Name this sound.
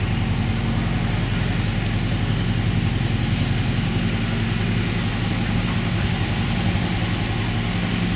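car engine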